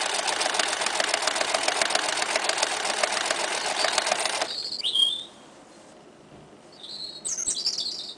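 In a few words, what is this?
sewing machine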